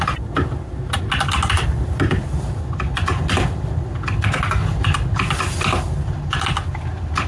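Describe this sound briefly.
Typing on a computer keyboard: runs of quick keystroke clicks broken by brief pauses.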